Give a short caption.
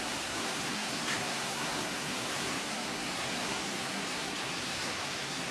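A pack of racing karts running at race speed inside an enclosed arena, their engines blending into one dense, continuous noise.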